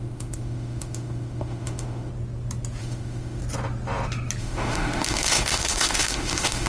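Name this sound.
card pack wrapper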